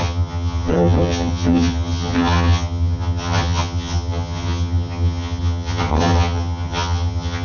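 Handling noise of unpacking a computer monitor from a cardboard box: a few scattered knocks and rustles, then a single deep thump about six and a half seconds in as the monitor is set down on the table.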